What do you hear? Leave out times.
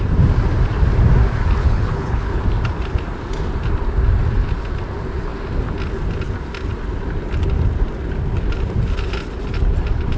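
Wind buffeting a head-mounted action camera's microphone while cycling: a steady, fluctuating low rumble, with scattered light clicks and rattles.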